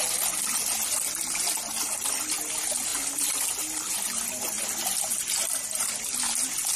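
Hands swishing and churning plant-fibre pulp in a shallow vat of water, a continuous splashing and sloshing: the pulp being stirred through the water to spread the fibres before paper sheets are formed by hand.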